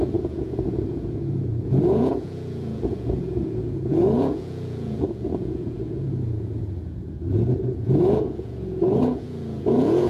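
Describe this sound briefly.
Twin-turbocharged 2011 Mustang GT's 5.0 L V8, breathing through a cat-back exhaust with electric cutouts, free-revved while stationary: a series of quick blips, each rising and falling in pitch.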